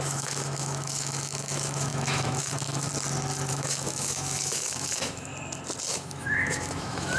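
A knife cutting and tearing into a tape-wrapped parcel: irregular scraping and crinkling of the packing tape and wrapping, with sharp clicks and a couple of short squeaks near the end.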